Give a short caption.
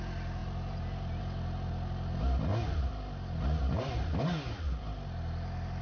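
2021 Suzuki GSX-S750's inline-four engine idling through its stock exhaust.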